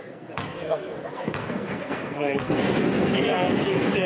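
A basketball bouncing twice on a gym's wooden floor about a second apart, with a crowd's voices echoing in the gym that grow louder about two and a half seconds in.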